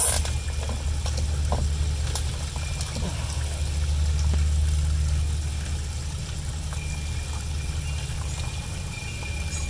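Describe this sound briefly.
A steady low rumble, with hands handling a plastic outdoor Wi-Fi antenna on its pole mount.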